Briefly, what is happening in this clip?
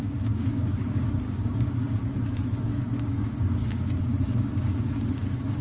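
Skewered lamb lule kebabs sizzling on a hot, flaming grill, with a few faint crackling pops over a steady low rumble.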